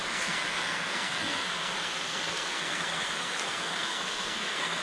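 Waterfall and stream water rushing steadily.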